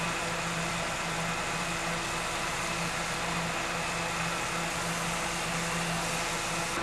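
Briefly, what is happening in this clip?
Steady machine hum, a motor or fan running continuously under a broad rushing noise.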